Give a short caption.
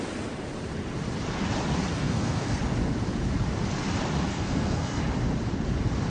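Sea waves breaking and washing on a shore.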